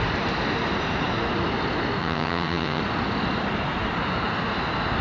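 A passing train: a steady rolling rumble with wheel and rail noise.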